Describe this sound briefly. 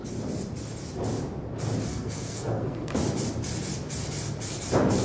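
Aerosol spray paint can hissing in a string of short bursts as black paint is sprayed through a paper stencil.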